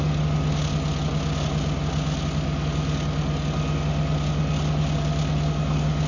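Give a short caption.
Heavy gravel truck's diesel engine running steadily as the truck drives along, a constant deep drone.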